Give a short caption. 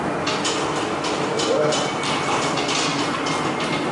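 Steel scaffolding creaking, rattling and knocking as a person climbs up its frame and stands on the platform, with several sharper clanks spread through.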